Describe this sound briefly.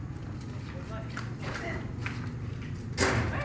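A basketball bouncing and thudding on a concrete court at irregular intervals as it is dribbled and played, with a few louder hits scattered through.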